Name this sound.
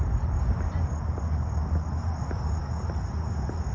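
insects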